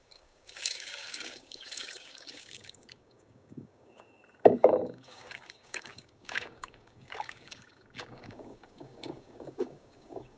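Milk poured from a wooden bowl into a steel bowl, a steady splashing pour lasting about two seconds. Then hands squish and mix the wet grated mixture in the bowl: one loud squelch, followed by a run of shorter wet squelches.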